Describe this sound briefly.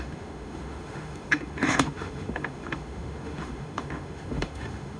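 Cordless drill with a 1/8-inch bit boring into a wooden broomstick.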